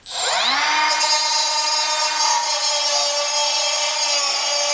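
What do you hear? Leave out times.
Small handheld power tool spinning up with a rising whine.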